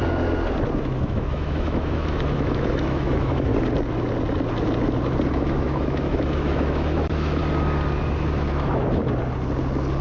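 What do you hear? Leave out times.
Yamaha Fascino scooter's engine running while being ridden, its note shifting up and down with the throttle, with wind noise on the microphone.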